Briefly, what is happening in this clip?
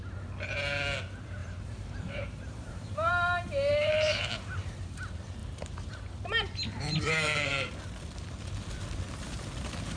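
Sheep bleating.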